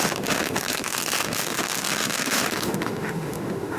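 Small plastic bag crinkling and rustling as an eyepiece is unwrapped from it, dying down after about three seconds.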